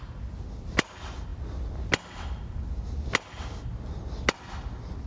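Sledgehammer blows on a timber off-cut seated in a metpost socket, driving the metal fence spike into the ground: four sharp strikes, evenly spaced about a second apart.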